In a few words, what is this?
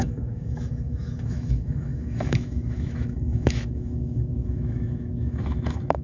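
rumble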